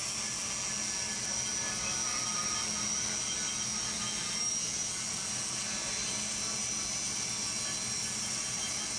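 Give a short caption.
High-speed rotary grinder spinning an abrasive sanding roll inside the exhaust port of an aluminium LS1/LS2 cylinder head, grinding and smoothing the cast port walls. It runs with a steady high whine whose pitch wavers a little as the roll bears on the metal.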